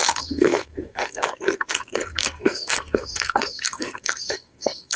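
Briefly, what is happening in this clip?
Close-miked biting and chewing of crisp golgappa (pani puri) shells filled with curd: steady rapid crunching.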